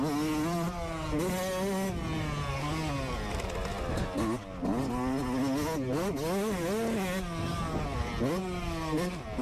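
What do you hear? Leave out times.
Two-stroke Yamaha YZ motocross bike engine revving up and down as it is ridden on a dirt track, its pitch climbing and dropping with the throttle.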